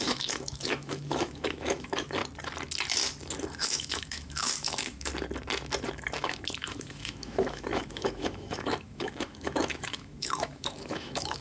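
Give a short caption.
Close-miked mouth sounds of biting and chewing raw red shrimp dipped in sauce: a dense run of sharp, wet clicks.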